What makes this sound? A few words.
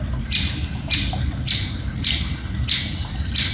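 bird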